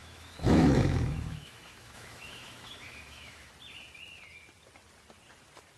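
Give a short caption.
Tigers roaring and snarling in about six separate short bursts.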